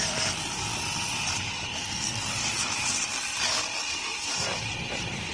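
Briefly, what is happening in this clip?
Jet-pump pressure washer spraying water into the folds of a front-loading washing machine's rubber door gasket: a steady hiss of the water jet with the pump running underneath.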